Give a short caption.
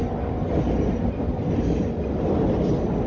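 Coal train's freight cars rolling across a steel girder railway bridge, heard from directly beneath it.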